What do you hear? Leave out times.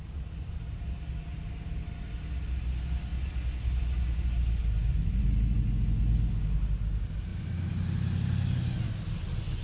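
Classic cars driving past one after another with a deep, continuous engine rumble.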